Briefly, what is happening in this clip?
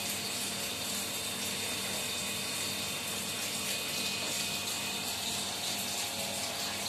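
Steady, even hiss with a faint low hum underneath, unchanging, with no knocks or voices.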